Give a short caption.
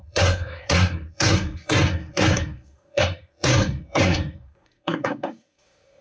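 Hammer blows on a pipe driving a new 608 ball bearing down onto a sewing machine motor's armature shaft.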